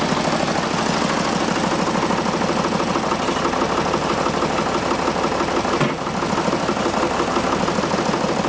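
Loader's engine running steadily under hydraulic load as the bucket is raised to lift a heavy milling machine on a chain. A single sharp clank comes about six seconds in.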